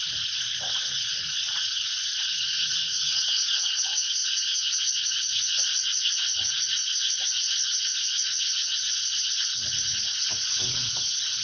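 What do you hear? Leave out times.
A dense, steady, high-pitched chorus of calling animals, pulsing rapidly, typical of tropical insects or frogs, with faint low rustles and knocks now and then.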